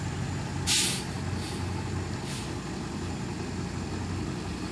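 Truck engines running steadily during a pull attempt on a stuck semi. About a second in there is a sharp hiss of air, then two fainter hisses, typical of a semi's air brakes.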